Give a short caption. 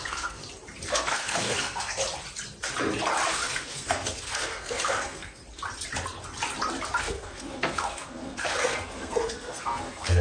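Bathwater splashing and sloshing in a tub as a black leopard is washed and scrubbed by hand.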